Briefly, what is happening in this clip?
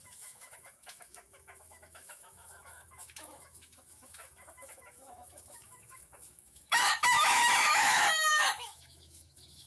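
Gamecocks crowing and clucking.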